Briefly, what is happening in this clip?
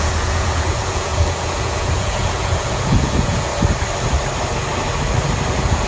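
Steady low engine hum and rumble of a passenger train moving off, heard from a carriage window.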